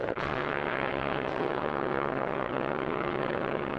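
A helicopter flying overhead: steady rotor and engine noise with a constant low hum.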